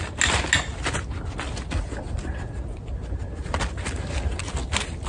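Steel striker struck against flint three times in quick succession, sharp ringing metallic clinks about a third of a second apart. These are followed by soft handling sounds and scattered small clicks.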